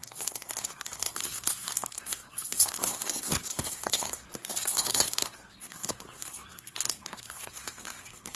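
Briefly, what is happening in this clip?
Foil trading-card pack being torn open and its wrapper crinkled.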